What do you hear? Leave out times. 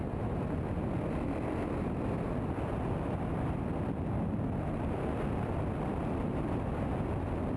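Dirt bike engine running steadily at road speed, with wind rushing over the helmet-mounted microphone.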